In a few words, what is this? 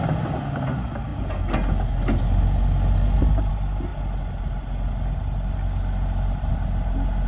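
bulldozer engine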